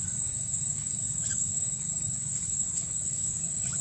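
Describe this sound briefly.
Steady high-pitched buzzing of insects over a low background rumble.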